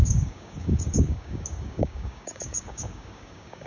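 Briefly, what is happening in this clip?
Northern cardinal nestlings chirping.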